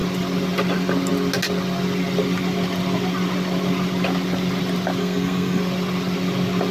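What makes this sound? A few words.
scissors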